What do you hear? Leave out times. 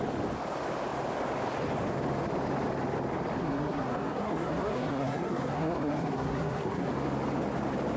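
Helicopter running on the ground with its rotor turning: a loud, steady beat of the blades under a high, thin whine.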